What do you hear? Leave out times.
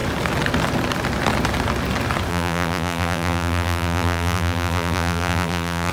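Rain falling steadily on wet pavement.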